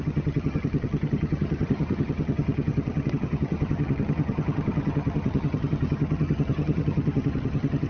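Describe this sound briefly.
Motorcycle engine idling steadily through a Thai-made DBS aftermarket slip-on exhaust, a rapid even pulse with a deep, bassy note.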